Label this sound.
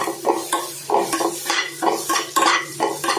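stirring pan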